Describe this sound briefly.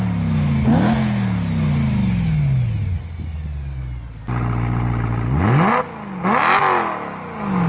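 Two BMW M3 S65 4.0-litre V8s revved at standstill for an exhaust comparison: first an E93 M3 Cabrio with an Eisenmann rear silencer, blipped several times.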